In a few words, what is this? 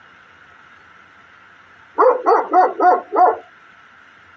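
dog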